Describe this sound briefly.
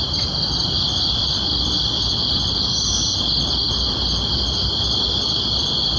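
Chorus of insects in the forest, a steady high-pitched trilling in several overlapping pitches.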